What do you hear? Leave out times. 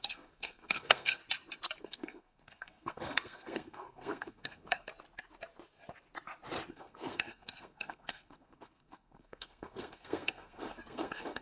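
Close-up eating sounds: noodles slurped and chewed, in irregular bursts of clicks and wet noises.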